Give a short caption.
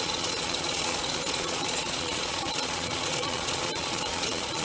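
Doll 320/5 live-steam vertical toy steam engine running steadily, belt-driving a model dredger: a fast, even mechanical clatter over a constant hiss.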